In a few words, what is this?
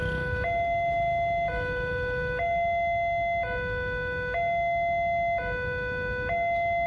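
level crossing alarm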